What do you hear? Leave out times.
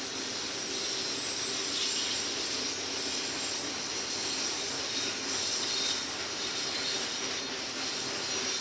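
Double-stack container cars of a freight train rolling past on a curve: a steady, loud rolling noise of wheels on rail with squealing wheels.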